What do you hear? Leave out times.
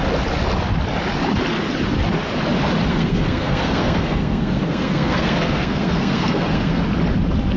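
Steady wind buffeting a handheld camera's microphone, mixed with the wash of small waves on a sandy shore.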